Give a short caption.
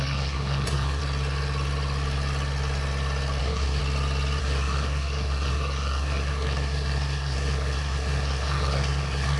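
Zetor 7045 tractor's four-cylinder diesel engine running steadily while driving, heard from inside the cab.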